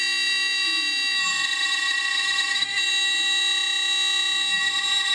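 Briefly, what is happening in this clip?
CNC wood router spindle running at speed with an end mill cutting plywood: a steady high-pitched whine, with lower tones that dip and rise now and then as the machine moves along the cut.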